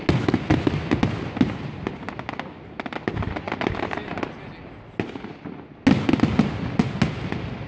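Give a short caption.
Aerial fireworks shells bursting one after another in quick succession, with dense crackling between the bangs.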